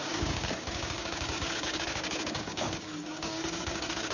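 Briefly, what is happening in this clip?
A drift car's engine is held at high revs while its tyres squeal and skid on the tarmac.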